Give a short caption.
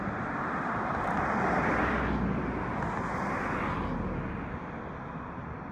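Road traffic: cars passing one after another.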